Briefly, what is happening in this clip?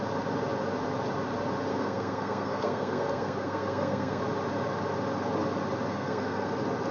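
Kitchen extractor fan running with a steady hum over a large pan of water at a rolling boil, with a couple of light clicks.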